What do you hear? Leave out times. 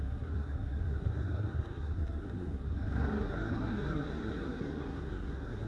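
ATV engine running at low speed, its pitch rising and falling with the throttle, inside a concrete culvert. A few sharp knocks come through.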